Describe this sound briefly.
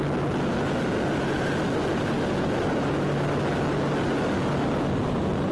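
Pitts Special aerobatic biplane's engine and propeller running steadily, a continuous drone mixed with wind rush on an onboard camera.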